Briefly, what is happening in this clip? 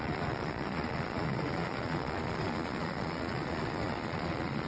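Small mountain creek rushing steadily over rocks.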